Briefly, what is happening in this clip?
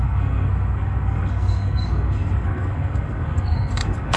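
Worcraft CRH-S20LiT 20V cordless rotary hammer drilling into a concrete slab.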